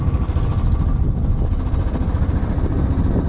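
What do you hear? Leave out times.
Wind buffeting the camera's microphone: a loud, steady, rumbling noise with no clear pattern.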